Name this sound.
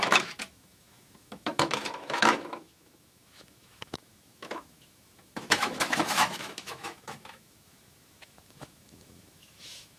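handling noise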